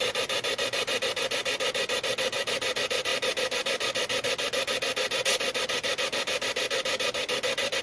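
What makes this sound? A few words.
spirit box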